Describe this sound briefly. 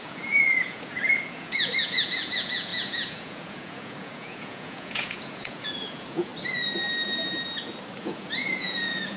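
Birds calling: faint high chirps and short trills.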